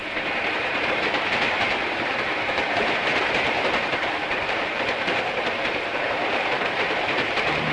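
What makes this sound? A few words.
train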